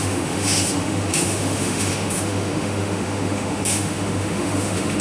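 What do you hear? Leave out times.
Grated raw potato being squeezed by hand to press the water out.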